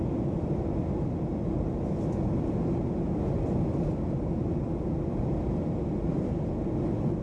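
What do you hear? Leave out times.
Steady cabin noise inside a Boeing 737-500 in flight: a constant low hum from its CFM56-3 turbofan engines and the air rushing past the fuselage, unchanging throughout.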